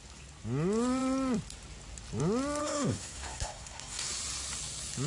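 A man making three drawn-out wordless hums, each rising in pitch, holding and falling, over the faint sizzle of fish grilling on a charcoal grill.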